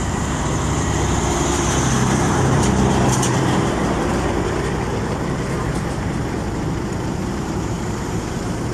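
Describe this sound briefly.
Road traffic: a steady rush of tyres and engines.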